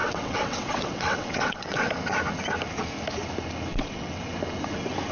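Dog sniffing close up, with several short, soft whines and one sharp click about three and a half seconds in.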